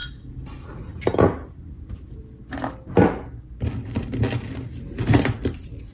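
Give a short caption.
Jewelry being handled and set down: scattered light metal clinks and taps.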